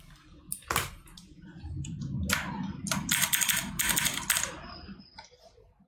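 Irregular clicks and clatter of a computer keyboard and mouse being worked, over a low steady rumble, dying away near the end.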